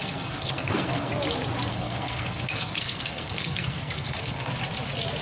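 Battered balut eggs deep-frying in woks of hot oil: a steady, faint crackle of many small pops over a sizzle.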